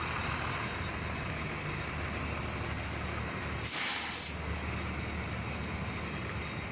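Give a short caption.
City buses' diesel engines running and idling close by, with passing traffic.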